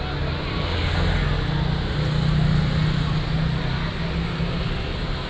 Minsheng Rd., Hsiao Liouciou Island - Walking in the street
Walking in the street